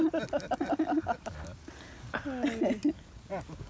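People laughing at the punchline of a story, in two bouts of voiced laughter with a short lull between them.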